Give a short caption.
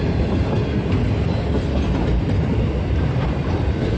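Freight train wagons rolling past at speed: a steady rumble of steel wheels on rail, with scattered clicks as the wheels cross rail joints.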